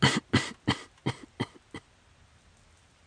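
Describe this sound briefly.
A sick man's coughing fit.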